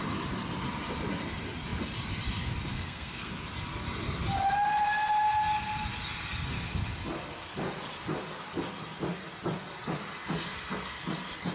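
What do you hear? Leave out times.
Steam-hauled train passing close with steam hiss.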